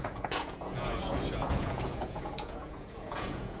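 Foosball table in play: a few sharp knocks near the start as the ball is struck by the plastic foosmen and the rods clack, over the chatter of voices in the room.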